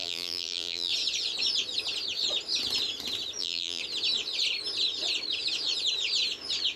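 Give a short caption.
Free-range chicks peeping nonstop: a dense chorus of high, quick, downward-sliding peeps.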